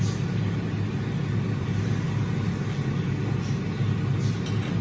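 Steady low hum and rush of a kitchen range hood fan running over the stove, with a few faint light clicks.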